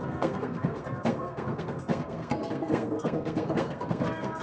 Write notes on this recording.
die letzte wunderbare wilde Session... letzte, allerletzte. wir sehen uns wieder!